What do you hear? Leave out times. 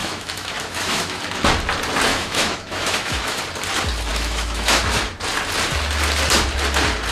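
Plastic packaging crinkling and rustling as a backpack is pulled out of it, a dense run of irregular crackles.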